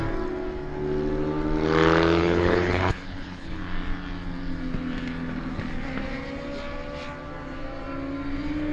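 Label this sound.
motorcycle engine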